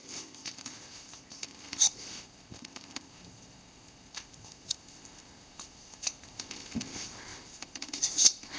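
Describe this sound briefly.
Scissors snipping away the white fibrous strain-relief filler inside a speaker cable: scattered sharp snips and metallic clicks with quiet handling rustle between them.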